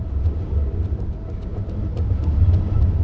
Crewe St, Seahouses, UK - flagpole and iron work in wind ...
flagpole lanyard and iron work in wind ... xlr sass to zoom h5 ... bird calls from ... herring gull ... starling ... grey heron ... jackdaw ... lesser black-backed gull ... unedited ... extended recording ...